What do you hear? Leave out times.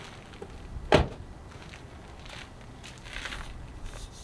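Handling sounds from fitting a steel side-armor rail.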